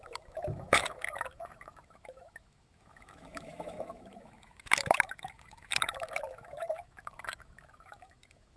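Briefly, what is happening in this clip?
Water gurgling and sloshing against a GoPro camera's waterproof housing held underwater, with scattered sharp clicks and knocks coming at irregular intervals.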